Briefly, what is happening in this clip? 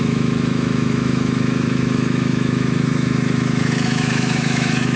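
Pressure washer engine running steadily under load, with the hiss of water jetting from a rotary flat surface cleaner onto wet pavers.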